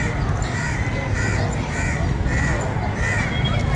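Crows cawing over and over, short similar calls about two a second, over a low steady rumble.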